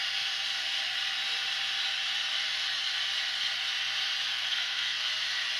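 Sound-equipped model WDG-4 diesel locomotive running along the track, giving a steady engine sound with a strong hiss over it.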